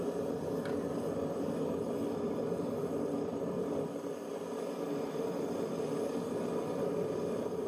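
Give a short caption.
Propane furnace burner running with a loud, steady rush of flame, its air valve open for a hotter fire.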